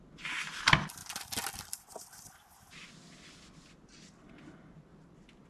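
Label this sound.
paper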